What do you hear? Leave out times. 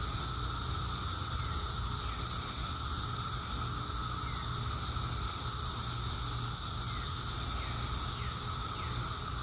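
Cicadas droning in a steady, continuous chorus, with a few short high chirps scattered through it and a low rumble underneath.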